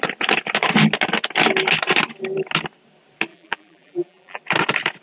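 A rolled-up paper slip being unrolled and handled close to a phone microphone: a quick run of crinkles and rustles for about two seconds, a few scattered ticks, then another short crinkle near the end.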